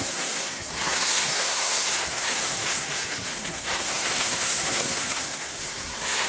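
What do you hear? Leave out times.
Wind rushing over the camera's microphone, mixed with skis scraping over packed snow, while skiing down a groomed piste. The noise rises and falls as the skier moves.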